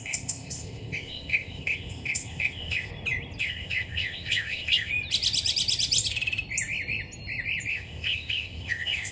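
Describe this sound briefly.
Several songbirds singing at once in a morning chorus: overlapping chirps, whistles and rapid trills.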